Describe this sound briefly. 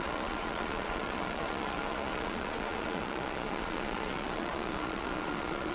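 Jet aircraft turbine noise on an airport ramp: a loud, steady rush with a constant high-pitched whine over it.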